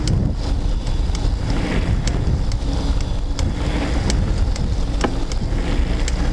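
Wind rumbling on the microphone of a camera moving along on a bicycle, with tyre noise on the wet path and scattered small clicks and rattles.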